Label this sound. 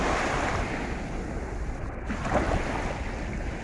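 ocean waves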